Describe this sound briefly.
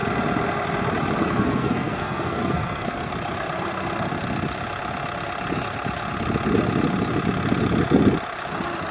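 Kubota tractor's diesel engine running as it sits stuck in deep mud, its pitch dipping and rising a few times as the throttle changes.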